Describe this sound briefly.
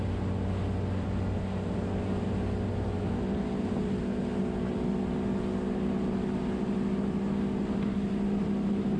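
Engine of a 20-foot Wellcraft center-console boat running steadily under way.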